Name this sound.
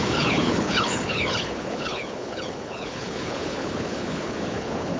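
surf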